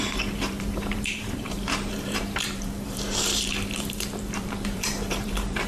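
Close-up eating sounds: fingers squishing rice and mutton curry together with crispy fried noodles, in wet clicks and crackles, and mouth sounds as a handful is eaten about three and a half seconds in. A few low thumps near the end, under a steady low hum.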